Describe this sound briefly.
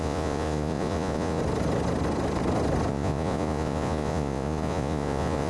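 A steady low hum fills most of the span.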